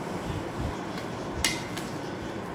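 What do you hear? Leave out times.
Plastic serving spoon stirring chopped fruit in a stainless steel bowl, knocking against the metal in four sharp clicks.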